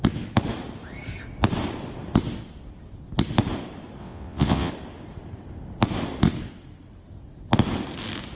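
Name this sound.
fireworks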